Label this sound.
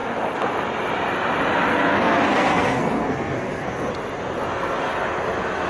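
vehicle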